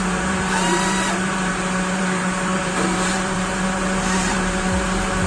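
Bosch GO Gen 2 3.6 V cordless screwdriver running with no load, a steady motor hum, its bit pressed against a palm to trigger the push-to-start switch.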